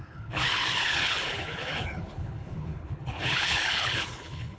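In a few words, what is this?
electric drill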